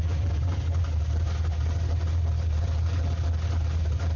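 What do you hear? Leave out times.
Engine with an aggressive racing camshaft, CNC heads and a full exhaust idling with a choppy, lopey beat, each cylinder's firing almost countable.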